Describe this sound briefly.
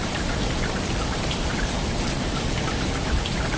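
Steady heavy rain, a dense patter of drops splashing onto water.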